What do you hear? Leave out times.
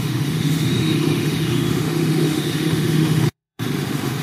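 Steady low engine hum of a motor vehicle running, with a faint hiss above it.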